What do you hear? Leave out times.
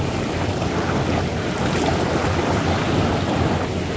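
Ocean surf washing over a rocky reef, mixed with wind gusting across the microphone.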